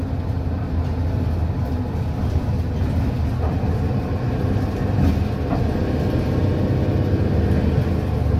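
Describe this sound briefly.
Interior sound of a Mercedes-Benz Citaro single-deck bus on the move: its diesel engine and six-speed ZF Ecomat automatic gearbox running under a steady low rumble, with short rattles and clicks from the cabin.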